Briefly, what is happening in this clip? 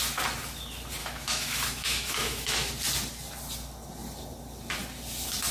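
Kraft pattern paper rustling and crinkling as hands fold and press a dart closed.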